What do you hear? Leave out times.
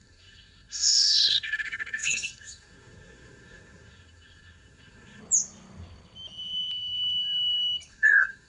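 Caged ioras (sirtu and cipoh) calling.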